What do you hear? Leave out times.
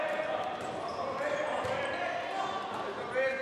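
Handball game in a sports hall: the ball bouncing and slapping on the wooden court with short sharp knocks, under shouting voices of players and spectators, echoing in the hall.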